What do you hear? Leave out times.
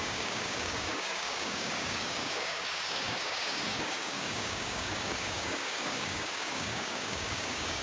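Motorcycle engines revving hard together: a loud, steady, noisy blare.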